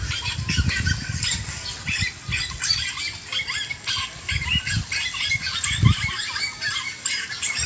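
Many small birds chirping busily all through, with irregular low-pitched bumps on the microphone now and then.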